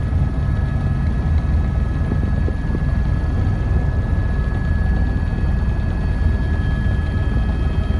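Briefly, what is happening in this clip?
Helicopter in level flight heard from inside the cabin: a loud, steady low rotor rumble with several constant high-pitched whines over it.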